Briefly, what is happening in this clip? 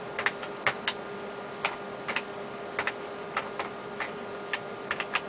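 Typing on a computer keyboard.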